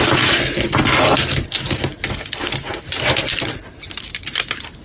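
Tangled costume jewellery, metal chains and beads, clinking and rattling as hands rummage through a pile on a table, with a sharper click about three and a half seconds in.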